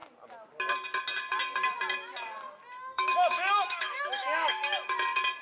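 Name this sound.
cowbell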